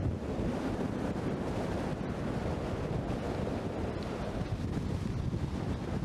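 Strong wind blowing across the microphone: a loud, steady low rumble that flutters from moment to moment.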